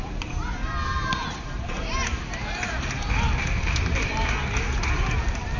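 Indistinct distant voices of players and onlookers calling out at a youth baseball game, over a steady low rumble. A thin, steady high tone is held for a couple of seconds in the second half.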